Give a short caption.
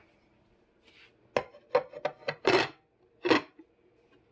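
Slow cooker's lid and small crocks knocking and scraping against the cooker as they are put in place.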